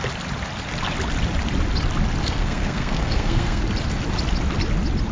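Shallow water churned by a shoal of fish at the surface: a steady rushing splash with many small plops and drips, growing louder about a second in.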